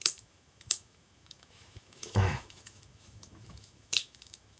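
Handling of a Blu-ray case and its contents: a few sharp plastic clicks, with a longer rustling scrape about two and a half seconds in and another click a little past four seconds.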